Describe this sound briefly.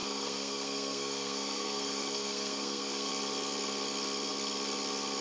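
A thermal barrier coating demonstrator test rig running: a steady machine hum of several held tones over a hiss, from its gas burners and cooling-air supply.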